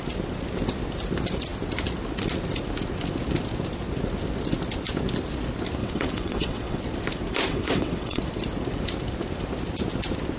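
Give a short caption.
Campfire crackling: irregular sharp pops and snaps over a faint steady hiss.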